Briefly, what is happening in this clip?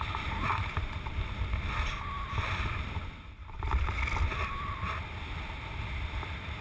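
Wind buffeting the microphone and skis hissing over snow-covered ice while kite skiing.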